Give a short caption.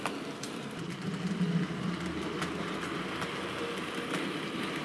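H0-scale model class 64 steam locomotive running along the track with goods wagons: a steady mechanical running noise with the wheels clicking irregularly on the rails.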